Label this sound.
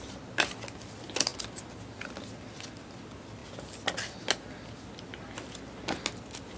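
trading cards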